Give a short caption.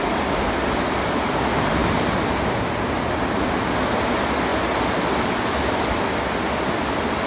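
Heavy rain falling in a steady downpour, an even rushing hiss that holds level throughout.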